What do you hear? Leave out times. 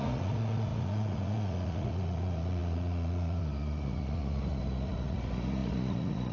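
Yamaha Tracer 9 GT's 890 cc three-cylinder engine heard from on board while riding.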